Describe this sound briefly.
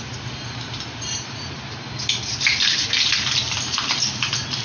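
Whole garam masala spices (green cardamom, cloves, cinnamon stick) frying in hot oil in an aluminium kadai.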